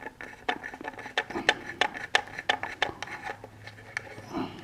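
Small Phillips screwdriver backing out a tiny screw inside a plastic SimpliSafe base station: a run of irregular small clicks and scratches, several a second.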